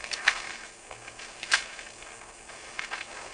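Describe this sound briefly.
Wild boar foraging in wet mud at the edge of a swamp pool.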